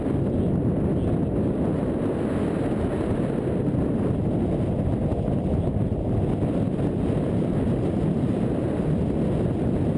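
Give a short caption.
Steady rushing wind buffeting the camera microphone, mixed with rolling road noise, during a fast downhill descent on asphalt.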